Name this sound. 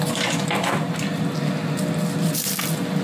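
knife in snow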